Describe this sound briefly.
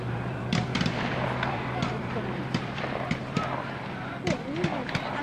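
Rifle fire on a shooting range: a dozen or so sharp shots at irregular intervals, some close together, over a steady low hum.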